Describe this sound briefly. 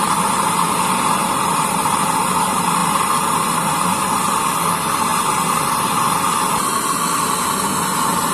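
Gas brazing torch flame hissing steadily while brazing a charging valve onto a refrigerator compressor's copper process tube.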